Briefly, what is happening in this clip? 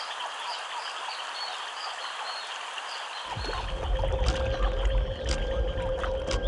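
Rainforest ambience of frogs and insects fading in, with a steady high trill and repeated chirps over a hiss.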